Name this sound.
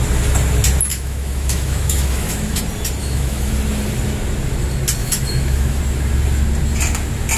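motor hum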